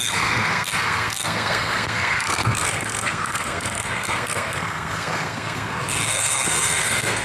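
Fishing reel ticking and winding as a hooked fish is fought on a heavy rod, with scattered clicks over a steady hiss.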